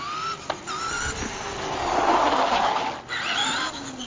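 Electric motor of a Traxxas Stampede RC truck whining up in pitch as it accelerates, in several rising runs. A louder rushing noise about two seconds in.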